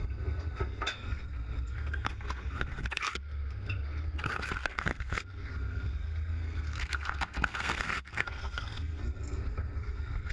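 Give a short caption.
Off-road SUV crawling over dirt mounds: its engine runs as a steady low rumble under constant rattling and clatter from the body and the front-mounted camera pole. Several louder scrapes and knocks come through.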